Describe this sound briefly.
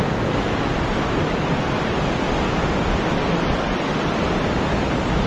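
Fast, muddy river rushing through whitewater rapids: a loud, steady rush of water with no let-up.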